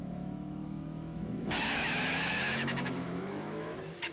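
Two Ford V8s, a 2012 Mustang GT's 5.0 Coyote and an SVT Lightning's supercharged 5.4, idle and rev at the start line. About one and a half seconds in they launch with a sudden loud rush of noise, and then the engines rise in pitch as they pull away down the strip.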